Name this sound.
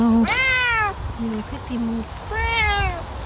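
cat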